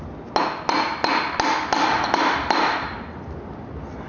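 A hammer striking a large socket used as a driver to press a heated crankshaft timing sprocket onto the crank snout of a 454 big-block Chevrolet V8. About seven blows, roughly three a second, each with a metallic ring, begin about half a second in and stop a little before three seconds.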